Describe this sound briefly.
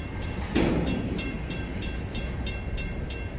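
Freight train of center-beam flatcars rolling through a grade crossing: a steady low rumble of wheels on rail.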